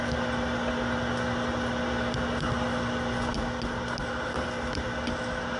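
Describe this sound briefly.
Microwave oven: a few short keypad beeps.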